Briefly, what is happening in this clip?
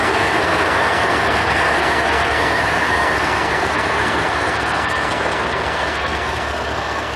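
BNSF diesel-electric freight locomotives running past, their engine drone giving way to the steady rumble of tank cars rolling on the rails.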